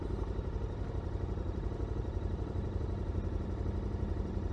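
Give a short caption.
Motorcycle engine running as the bike is ridden downhill.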